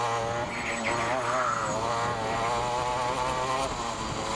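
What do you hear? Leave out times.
Rotax Max kart's 125 cc two-stroke single-cylinder engine at racing speed, its pitch climbing and dropping several times as the driver accelerates out of corners and lifts into them.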